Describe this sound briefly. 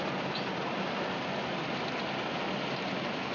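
Rain falling steadily on a car's roof and windshield, heard from inside the cabin as an even hiss.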